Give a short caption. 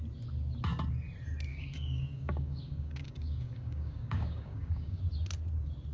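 Small birds chirping on and off, with a few sharp clicks from a knife cutting through tough eggplant stems, over a low steady rumble.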